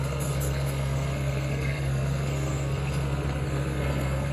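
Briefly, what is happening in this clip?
Sany SY75C excavator's diesel engine running steadily.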